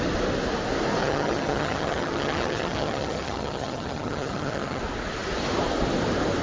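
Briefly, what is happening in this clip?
Small surf breaking and washing up on a sandy beach, a steady wash that swells louder as each wave comes in, with wind rumbling on the microphone.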